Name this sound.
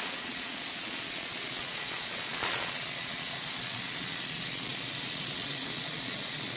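jet engine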